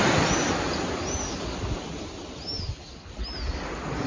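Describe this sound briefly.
Small waves washing onto a sandy beach.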